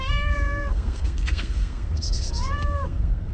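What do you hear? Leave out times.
Domestic cat meowing for food: the tail of one meow.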